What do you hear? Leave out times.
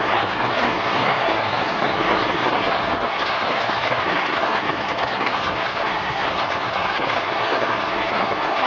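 Flash-flood water rushing past in a steady, loud, unbroken rush.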